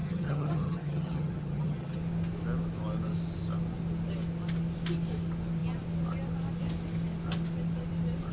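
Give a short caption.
Steady drone inside a parked Airbus A340-300's cabin: one low, even hum that doesn't change, with faint passenger talk in the background.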